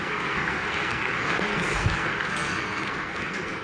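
Audience applauding, faint and steady, heard through the podium microphone in a large hall.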